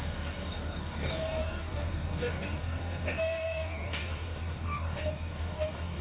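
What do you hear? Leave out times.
Freight cars rolling slowly on rails with high wheel squeals and occasional clanks, under a low diesel locomotive rumble.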